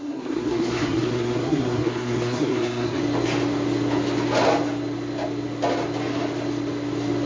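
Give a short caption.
Steady mechanical hum of commercial dish-room machinery, with scattered knocks and clatter of dishes and racks.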